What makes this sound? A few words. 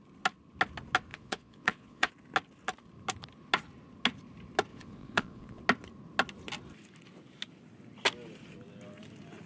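knife chopping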